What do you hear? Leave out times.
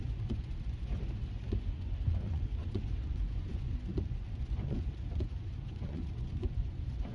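Heavy rain hitting a car's roof and windshield, heard from inside the moving car: a constant stream of raindrop ticks over a steady low rumble of tyres and road.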